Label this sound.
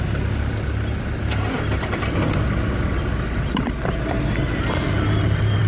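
vehicle engine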